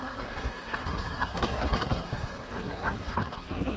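Mountain bike rattling down a rough trail: the bike clatters with frequent sharp knocks and the tyres crunch over dirt and rock, over a steady rumble of ground and wind noise on the helmet-mounted action camera. A brief faint squeal comes near the end.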